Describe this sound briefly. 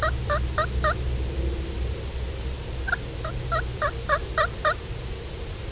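Wild turkeys calling: two runs of six or seven evenly spaced yelps.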